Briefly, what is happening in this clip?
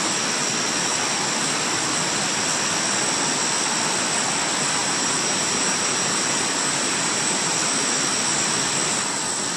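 Steady outdoor background hiss with a constant thin high-pitched whine over it; the heron does not call.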